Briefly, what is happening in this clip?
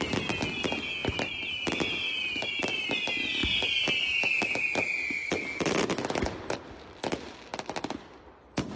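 Fireworks going off in a rapid volley of bangs and crackles, with many overlapping whistles each falling in pitch.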